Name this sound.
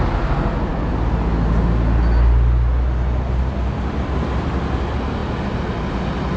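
vehicle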